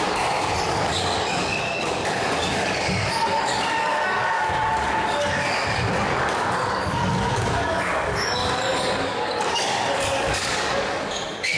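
Squash rally: the ball is struck by racquets and smacks off the court walls again and again, with court shoes squeaking on the wooden floor.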